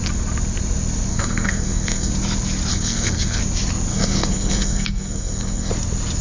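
Steady high-pitched insect chirring, like crickets, over a low steady hum, with small scattered clicks and knocks of equipment being handled and one sharp click about four and a half seconds in.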